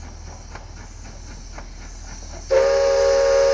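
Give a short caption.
Narrow-gauge steam locomotive working its train along, a steady hiss, sounding its steam whistle.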